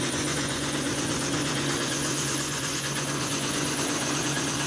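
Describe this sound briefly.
Blue Ford farm tractor's diesel engine running flat out under load as it drags a weight-transfer pulling sled: a steady, unchanging drone.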